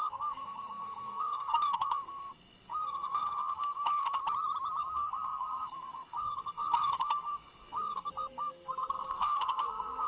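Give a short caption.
Zebra dove (perkutut) singing.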